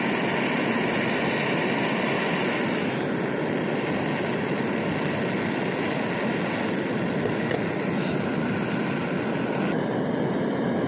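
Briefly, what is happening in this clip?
Handheld butane gas torch burning steadily with a rushing hiss, its flame played on the side of an aluminium camping kettle to heat the water, which is just starting to boil.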